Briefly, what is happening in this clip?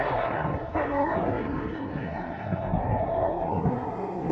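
Cammed 2003 Chevrolet Corvette C5 Z06 V8, with long-tube headers, X-pipe and no catalytic converters or mufflers, accelerating hard.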